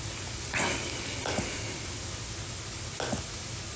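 Two sharp taps on a tablet's glass screen, about one and a half seconds in and again near three seconds, each with a faint second tick just after, against near silence.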